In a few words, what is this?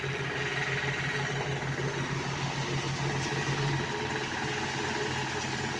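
engine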